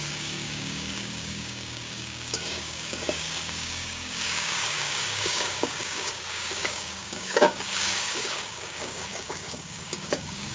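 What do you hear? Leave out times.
Pork curry frying in a metal wok, sizzling steadily, while a metal spatula stirs the meat and scrapes and clicks against the pan.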